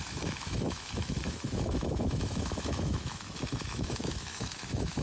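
Fire burning through a palm grove and reed brush, crackling and popping irregularly over a low rumble.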